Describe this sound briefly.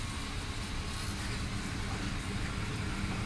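Passenger train hauled by an SU160 diesel locomotive starting to pull slowly out of a station: a steady low rumble of the diesel and the rolling coaches.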